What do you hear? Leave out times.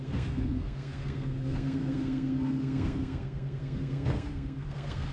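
Panga's outboard motor running steadily under way through rough chop.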